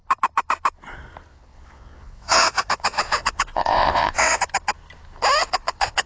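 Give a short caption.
Duck call blown in quick runs of sharp quacks, about six bursts of rapid notes with short pauses between them, calling to incoming ducks.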